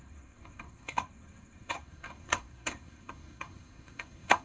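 Sharp hard-plastic clicks and knocks as a Makita 18 V tool battery is slid onto a plastic battery adapter. About a dozen irregular clicks, the loudest near the end, when the battery latch catches and locks.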